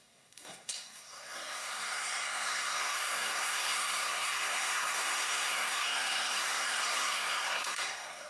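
Heat gun switched on about a second in. Its fan motor spins up with a rising whine and then runs steadily with a rush of blowing air. It clicks off near the end and winds down.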